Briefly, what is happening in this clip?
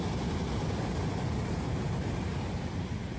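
Big post-storm surf breaking and washing up a sandy, rocky beach.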